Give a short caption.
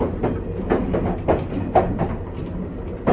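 Running sound from inside a JR 485 series 3000-subseries electric motor car (MoHa 485-3031) under way: a steady rumble with a faint motor hum, and wheels clacking irregularly over rail joints.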